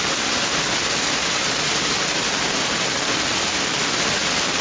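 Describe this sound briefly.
Steady rain falling, an even hiss with no distinct drops standing out.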